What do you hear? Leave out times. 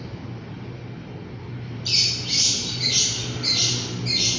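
Lovebird giving high-pitched squawks.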